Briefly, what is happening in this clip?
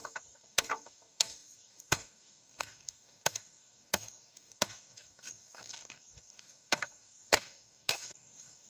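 Insects buzzing in a high, pulsing drone.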